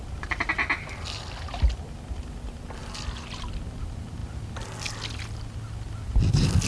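Duck quacking: a rapid chattering run of quacks about half a second in, a few fainter quacks, then a louder burst of calling near the end.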